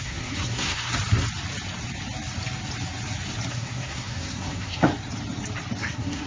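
Kitchen tap running into a stainless-steel sink as whole mackerel are rinsed by hand, the water splashing off the fish. Two brief knocks, about a second in and again about four and a half seconds in.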